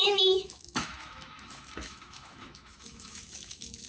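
A girl's voice briefly, then faint rustling and small clicks of something small being handled.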